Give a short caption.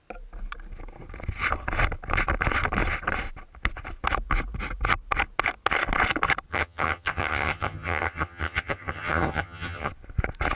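Handling noise on the camera: a nylon rain jacket rustling and scraping against the microphone, with many small knocks and clicks.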